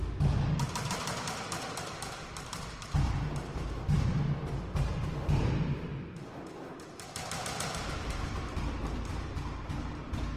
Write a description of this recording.
sound action in the empty cooler room at the former seafood market of Calgary